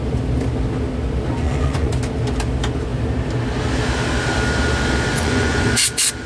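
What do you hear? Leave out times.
Air purifier fan running with a steady hum.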